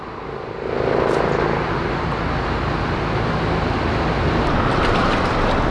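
Steady rushing of the creek's flowing water, fading up over the first second and then holding level.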